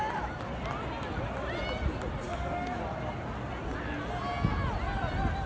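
Indistinct chatter of spectators in stadium stands, several voices talking at once with no clear words.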